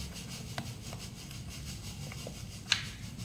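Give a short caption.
Plastic packet of instant mashed potato flakes crinkling as it is handled and torn open by hand.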